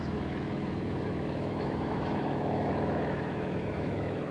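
Yak-52's nine-cylinder Vedeneyev M-14P radial engine and propeller droning steadily as the aircraft flies.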